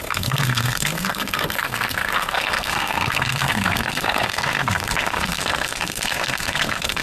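Low voices talking quietly under a dense, continuous run of small crackles and clicks.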